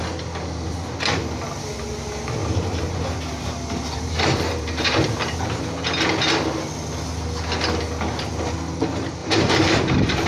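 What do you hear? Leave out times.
Komatsu hydraulic crawler excavator running with a steady diesel drone, over which come repeated knocks, clanks and scrapes as its bucket works against limestone rock.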